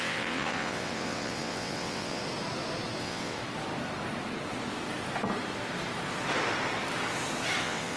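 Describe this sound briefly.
Steady industrial shop background noise with faint, indistinct voices, broken by a few sharp metallic clinks of the steel tooling, about three over the stretch.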